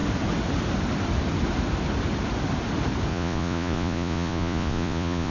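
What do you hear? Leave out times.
Water rushing over a waterfall.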